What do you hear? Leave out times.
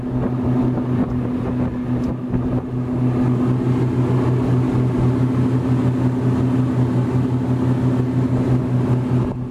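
Ferry's engine running steadily at cruising speed.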